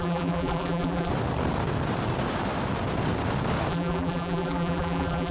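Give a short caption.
Steady wind and road noise from a vehicle driving at about 80 km/h on asphalt, heard as an even rush with no distinct engine note.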